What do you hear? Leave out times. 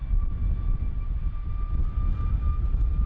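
Jet airliner's turbofan engines passing close by: a deep rumble under a high whine that falls in pitch as the aircraft goes past.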